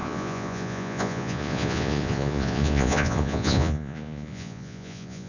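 81-717 metro car slowing to a stop at a platform. Its running noise is steady, with a few sharp clicks and knocks, and it falls away suddenly about three and a half seconds in as the car halts, leaving a low hum.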